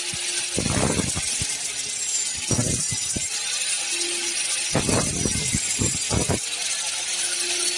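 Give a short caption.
Handheld electric angle grinder running against a metal pipe: a continuous high, hissing grind with a steady motor tone.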